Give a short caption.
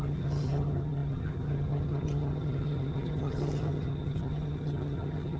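BTS Skytrain car running on its elevated track, heard from inside: a steady low rumble and hum of the motors and wheels on the rails, with a faint steady whine.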